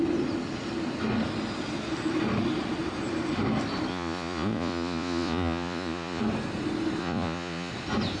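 Steam locomotive exhaust beats as the engine gets a train under way, the chuffs slowly quickening from about one every second and a half to more than one a second, over a steady low hum.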